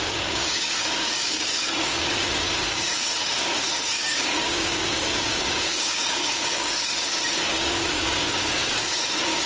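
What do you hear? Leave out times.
Workshop machinery running steadily and loud.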